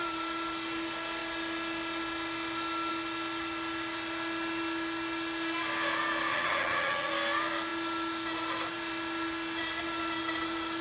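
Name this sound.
router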